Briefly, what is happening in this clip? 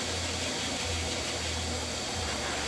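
Electric dog-grooming clippers running steadily through a dog's coat: a constant buzz and hiss.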